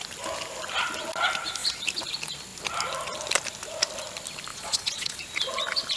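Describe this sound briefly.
Icelandic Sheepdog puppies chewing and crunching raw chicken wing pieces.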